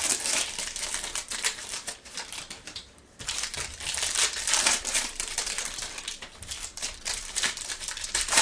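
Foil trading-card pack wrappers crinkling and crackling as gloved hands open the packs and handle the cards, with a brief lull about two and a half seconds in.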